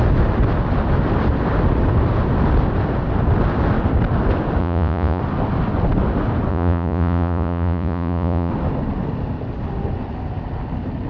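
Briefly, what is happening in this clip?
Wind buffeting the microphone, with road and tyre noise, from a Super Soco TC Max electric motorcycle riding along.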